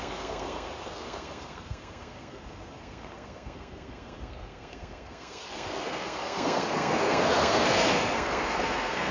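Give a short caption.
Small waves washing gently onto a sandy shore of a calm bay.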